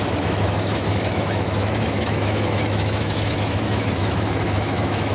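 Engine idling, a steady low drone with no revving or changes, over general trackside noise.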